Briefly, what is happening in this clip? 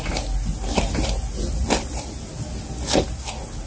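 Swiss Army knife blade (Victorinox Trailmaster) slicing a green onion stalk into rings on a cutting board.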